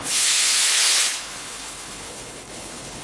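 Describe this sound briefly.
A sharp thump.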